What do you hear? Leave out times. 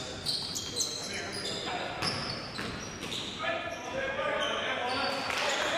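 Indoor basketball game on a hardwood gym floor: the ball bouncing, sneakers squeaking in short high chirps, and players' voices calling out, all echoing in the large hall.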